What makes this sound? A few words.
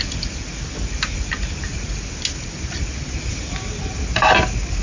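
model parts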